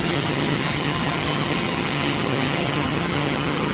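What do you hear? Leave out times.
Steady machinery drone with a faint low hum in it, running evenly throughout.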